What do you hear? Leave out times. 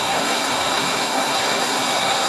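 Kearney & Trecker horizontal milling machine face milling cast iron with a 3.5-inch high-speed steel shell mill: a steady, dense cutting noise with several steady tones over the machine's running.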